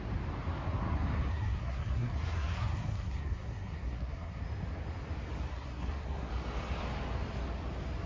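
Wind buffeting a phone's microphone: a steady, fluttering low rumble, with a broader hiss swelling up twice, about two and six and a half seconds in.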